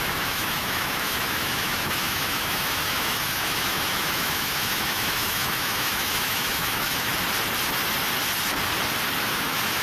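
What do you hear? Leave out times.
A 500 W fiber laser cutting 1 mm stainless steel sheet.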